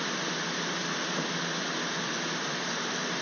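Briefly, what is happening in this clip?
Steady rush of water spilling through a dam's gates.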